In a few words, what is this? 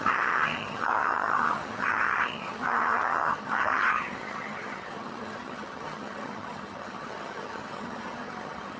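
voices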